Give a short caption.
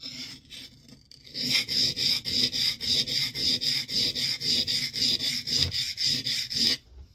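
Steel scrub plane iron, ground to a curved (cambered) edge, rubbed back and forth on a coarse Norton sharpening stone.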